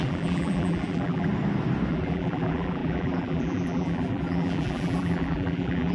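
Steady low rumbling background noise with a faint hum, and two brief squeaky sounds near the end.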